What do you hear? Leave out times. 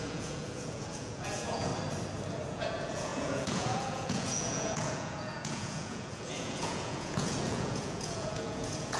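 A basketball bouncing on the wooden floor of a sports hall, with players calling and shouting across the court, the hall echoing.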